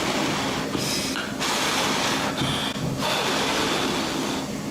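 A person blowing on hot ramen noodles held up on chopsticks to cool them: three long puffs of breath with short pauses between, and a small click about a second in.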